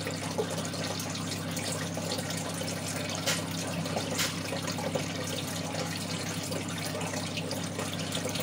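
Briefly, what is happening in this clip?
Aquarium filter water trickling and dripping steadily into the tank, with many small splashes, over a low steady hum from the pump.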